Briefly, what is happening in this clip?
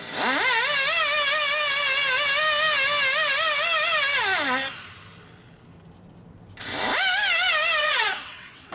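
Die grinder porting a shovelhead cylinder head.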